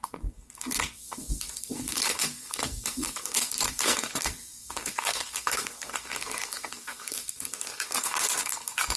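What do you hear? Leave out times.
Clear plastic wrapping around a Pokémon card mini binder crinkling as it is handled and pulled open by hand, in irregular crackles with several louder bursts.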